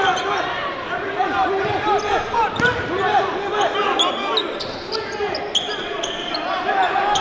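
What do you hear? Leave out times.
Live gym sound at a basketball game: a hubbub of many crowd and player voices, with a basketball bouncing on the hardwood court now and then.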